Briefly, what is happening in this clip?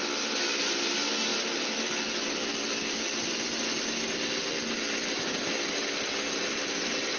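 Corded electric jigsaw running steadily as its blade cuts a curve through stacked sheets of white-laminated particle board: a constant motor hum under the blade's rasp.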